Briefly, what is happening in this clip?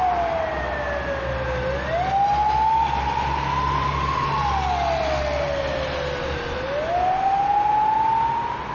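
Fire truck siren wailing.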